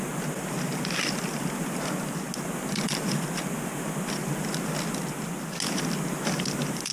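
Thin dry twigs snapping as they are broken by hand and laid as kindling for a campfire. There are several separate sharp snaps, a couple in quick succession, with quiet handling between them.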